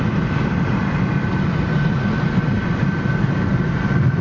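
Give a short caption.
Steady road and engine noise inside a car's cabin at highway speed, a constant low rumble.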